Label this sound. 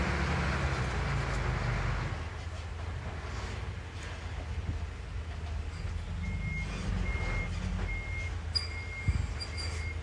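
truck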